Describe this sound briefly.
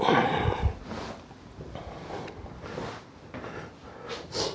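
A man's short breaths and rustling as he moves about and handles soft plush teddy bears: a string of brief, noisy rustles.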